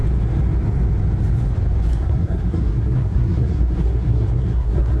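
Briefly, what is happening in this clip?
Cabin noise inside a moving passenger van: a steady low rumble of road and engine, with a faint engine hum that slowly rises in pitch as the van gathers speed.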